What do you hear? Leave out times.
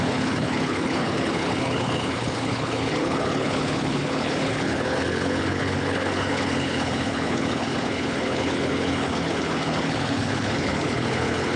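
Motor scooter engine running steadily as it is ridden along a road.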